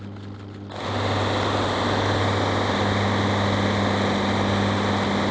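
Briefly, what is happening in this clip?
Workshop machine's electric motor humming.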